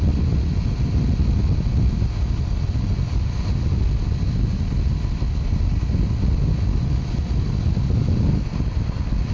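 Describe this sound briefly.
Steady wind rush on the microphone of a motorcycle being ridden at road speed, with the bike's engine and road noise underneath.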